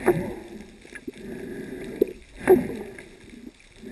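Muffled underwater water noise picked up by a GoPro in its housing: a steady low drone with two louder swirling surges of water, about two and a half seconds apart, and a few faint ticks.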